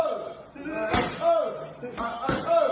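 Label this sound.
pad strikes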